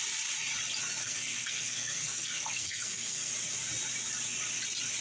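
Bathroom sink tap turned on, water running steadily into the basin with a few small splashes.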